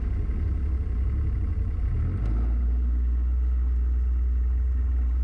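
Small boat's motor running at low speed as the boat moves off, a deep steady hum; its note shifts and evens out about two seconds in.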